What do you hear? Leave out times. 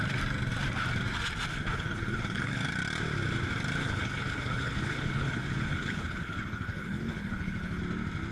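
Off-road engines of a side-by-side UTV and nearby ATVs running in a mud hole, a steady engine drone with a few short rises in pitch.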